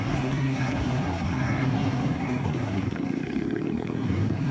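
Lifted mud truck's engine running loud and steady, revving up with a rising pitch about three seconds in.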